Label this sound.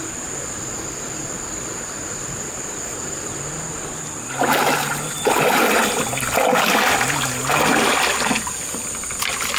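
water splashing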